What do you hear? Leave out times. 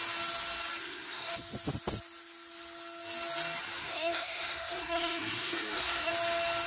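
Onefinity CNC router's spindle running at about 18,000 rpm, its single-flute spiral upcut bit milling 3/8-inch cast acrylic: a steady whine over the hiss of the cut.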